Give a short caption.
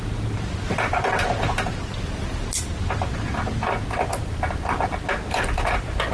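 Irregular light clicks and metallic taps of steel support cables, carabiners and screw fittings being handled and fastened to a red light therapy panel, over a soft low handling rumble.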